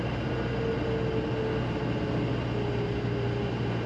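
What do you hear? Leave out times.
Bristell NG5 light aircraft's piston engine and propeller running at low power as the plane rolls along the runway after landing, heard inside the cockpit. A steady drone.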